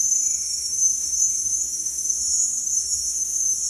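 A steady, high-pitched chorus of insects, with a low rumble underneath.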